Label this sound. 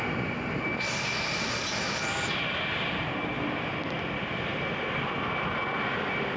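airplane engine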